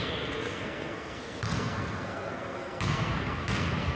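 A basketball bouncing on a hardwood gym floor: about four separate bounces, one to one and a half seconds apart, each echoing in the hall.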